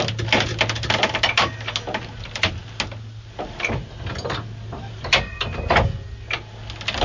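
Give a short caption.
Farm jack being worked by its handle.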